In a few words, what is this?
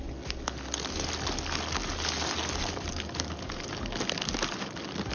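pasta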